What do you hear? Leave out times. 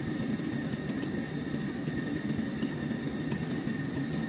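Commercial gas wok burner running steadily under a steel wok.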